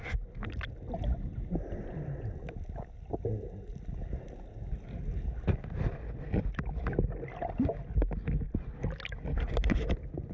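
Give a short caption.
Muffled underwater sound on a submerged GoPro Hero 7 Black: a low rumble of moving water with many sharp clicks and knocks, and some gurgling.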